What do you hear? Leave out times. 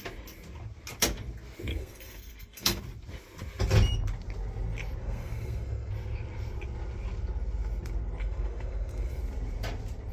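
Modernized IFMA T142 traction elevator starting off.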